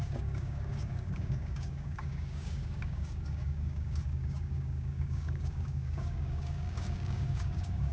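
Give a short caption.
Diesel engine running steadily under load with a deep rumble, with scattered short knocks over it.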